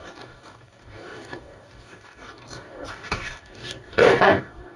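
Ribbons on a wreath rustling as they are handled and trimmed, with a sharp scissor snip about three seconds in and a louder crinkling rustle about a second later.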